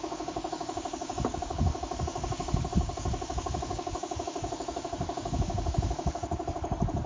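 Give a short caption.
Air compressor running steadily with a fast even pulsing, while the suction-cup spray gun hisses as it sprays finish.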